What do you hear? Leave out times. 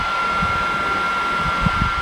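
Electric heat gun blowing steadily with a thin constant whine while it heats and softens a plastic milk jug for moulding.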